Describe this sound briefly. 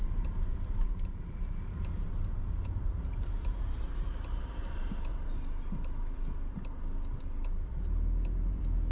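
Car cabin noise on the move: a steady low rumble of engine and tyres on the road.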